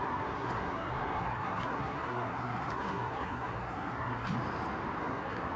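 Steady outdoor noise of traffic, with a few light clicks and a single knock about four and a half seconds in.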